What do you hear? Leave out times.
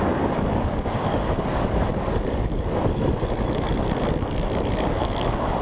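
Motor scooter riding at speed: a steady, loud rush of wind buffeting the microphone, with the scooter's engine running underneath.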